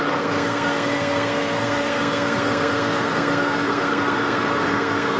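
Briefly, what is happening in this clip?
Seawater churning and bubbling in an aosa-nori washing tank, over the steady hum of the pump that circulates it; the sound stays even throughout.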